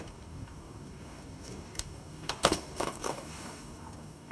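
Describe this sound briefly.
Small clicks and taps of a compound bow's quiver mounting hardware being tightened and handled.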